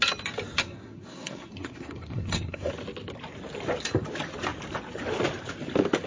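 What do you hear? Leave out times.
Scattered, irregular knocks and clicks of hands and gear working on a small fishing boat as a heavy catch is hauled up on a longline.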